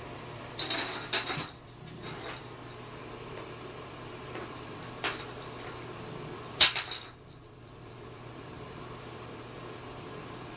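A small plastic toy clattering on the bottom of a bathtub as a cat bats it about: a cluster of sharp clacks about half a second in, a few light taps, and the loudest clatter about six and a half seconds in. A steady low hum runs underneath.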